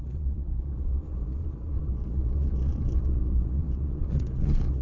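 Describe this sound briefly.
Steady low rumble of engine and tyres heard inside a moving car's cabin.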